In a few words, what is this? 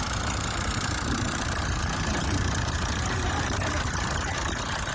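steam engine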